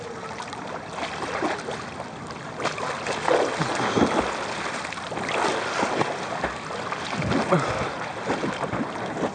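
Swimming-pool water lapping and gurgling against a camera held at the surface, with irregular splashes from a swimmer's strokes.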